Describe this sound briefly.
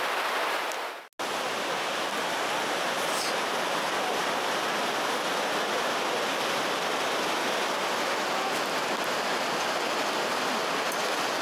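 Steady rushing of river water, an even hiss with no distinct events.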